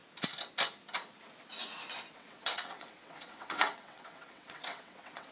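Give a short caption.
Scattered small metal clicks and taps as a bolt and nut are fitted and tightened by hand to join a metal steering bar to its bracket.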